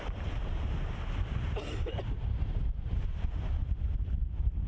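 Steady wind buffeting the microphone, with a short faint voice about two seconds in.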